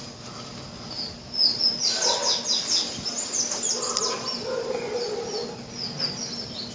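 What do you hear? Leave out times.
Small songbirds chirping and twittering.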